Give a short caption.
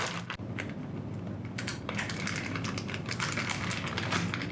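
Plastic courier mailer bag crinkling as it is handled and slit open with a hobby knife.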